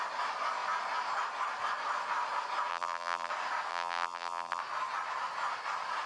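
Model train running along the layout track: a steady rattle of its motor and wheels on the rails.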